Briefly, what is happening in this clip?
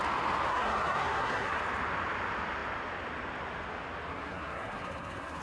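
Airbus A330-343X's two Rolls-Royce Trent 700 turbofans at take-off thrust during the take-off roll: a steady jet roar.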